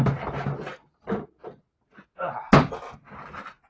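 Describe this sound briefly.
Clatter and knocks of a small plastic waste bin being handled and set down on a concrete floor.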